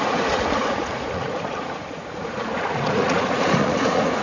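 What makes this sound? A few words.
sea water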